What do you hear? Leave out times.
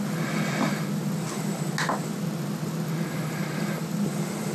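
A few sharp, isolated computer mouse clicks.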